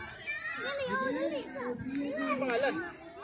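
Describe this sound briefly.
Children shouting and calling out over one another, with several high-pitched cries.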